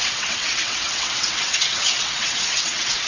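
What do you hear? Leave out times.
Heavy rain falling steadily, with drops splashing close by into a basin of standing water.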